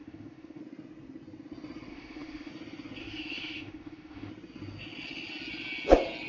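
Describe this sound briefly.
Mitsubishi Canter dump truck's diesel engine running steadily while the hydraulic hoist tips the bed, as the steel load grinds on the bed with a high, ringing scrape.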